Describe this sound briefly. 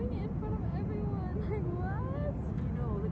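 Steady low rumble of a vehicle's cabin in motion, with indistinct voices over it.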